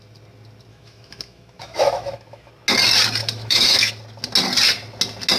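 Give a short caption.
Salted pieces of pressed tofu being tossed and shuffled in a dark container to coat them with salt.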